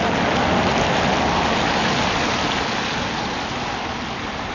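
Tyre hiss on wet asphalt as a Nissan Altima Hybrid sedan rolls past slowly, a steady noise that fades gradually as the car moves away.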